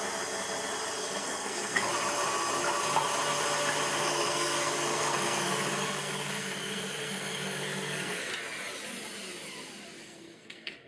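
Electric mixer whisking egg whites towards stiff peaks: a steady motor whir with a shift in tone partway through. It dies away and stops about a second before the end.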